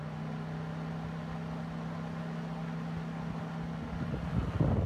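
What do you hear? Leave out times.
Holden VY V8 LS1 large electric radiator fan on its low-speed setting.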